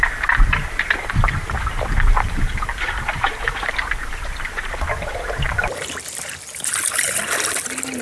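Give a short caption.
Muffled rumbling and crackling of moving water heard through a camera held underwater beside a kayak.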